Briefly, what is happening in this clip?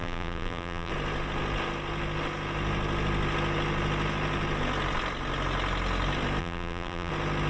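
Diesel engine of a 1975 Case 580B loader backhoe running steadily at low speed.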